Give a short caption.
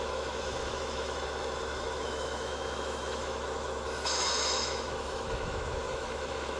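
Radio-controlled model construction machines working, with a steady diesel-like engine drone with a low hum, and a few light knocks.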